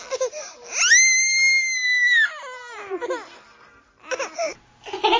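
Toddlers wailing: a falling cry, then one long, very high-pitched shriek lasting about a second and a half, then shorter falling cries.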